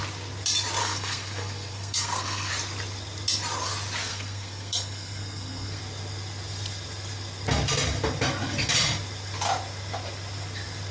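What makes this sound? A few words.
spoon in pot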